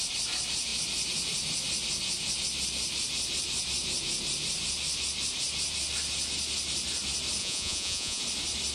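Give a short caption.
Chorus of summer cicadas buzzing in the trees, a loud, high, rapidly pulsing drone that holds steady throughout.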